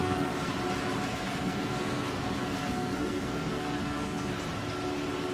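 Tractor pulling a running TMR feed mixer wagon along a barn feed alley: a steady engine-and-mixer drone with a constant hum.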